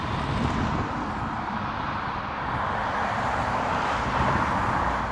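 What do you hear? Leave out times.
Jet airliner engines passing.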